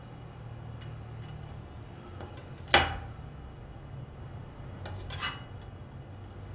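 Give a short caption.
Kitchen knife chopping onion on a cutting board.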